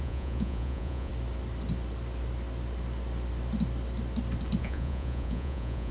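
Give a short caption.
Computer mouse button clicks, about a dozen, faint and irregularly spaced.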